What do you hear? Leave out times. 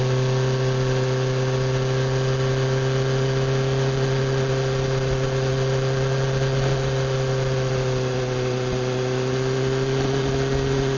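BMW S1000R's inline-four engine running steadily on the move, its pitch nearly level.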